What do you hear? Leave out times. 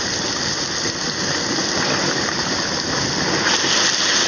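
Small waterfall's spray pouring and splashing steadily.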